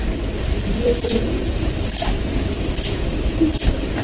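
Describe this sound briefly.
Computer keyboard keystrokes and mouse clicks, irregular and sparse, some in quick pairs.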